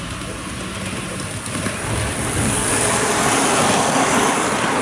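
HO-gauge model of a KiHa 58 diesel railcar running on the track past the camera: the motor and the wheels on the rails make a steady clattering run that grows louder, is loudest about two and a half to three and a half seconds in as the car goes by close up, then eases.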